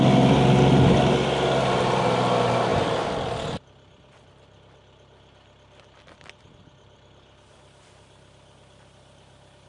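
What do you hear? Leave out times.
Tractor engine running with its speed shifting up and down.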